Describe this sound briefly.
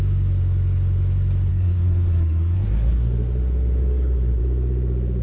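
Mitsubishi Lancer Evolution X's turbocharged 2.0-litre four-cylinder engine cold-starting.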